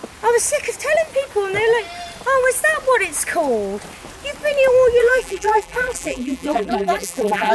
Efford Walk One: About planting up Efford Valley - About planting up Efford Valley
Plymouth, UK